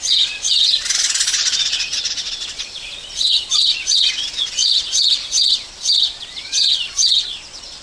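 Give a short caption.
Small birds chirping in quick runs of short, high notes, over and over.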